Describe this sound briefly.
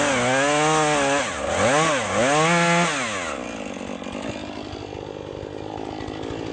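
Chainsaw idling steadily.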